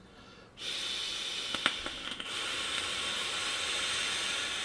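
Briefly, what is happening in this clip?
A long draw on a rebuildable dripping atomizer with dual Clapton coils, fired at 90 watts on a Volcano Lavabox mod.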